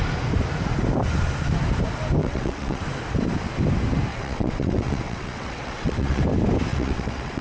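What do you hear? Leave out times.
Wind buffeting a handheld camera's microphone in uneven low gusts over city street noise.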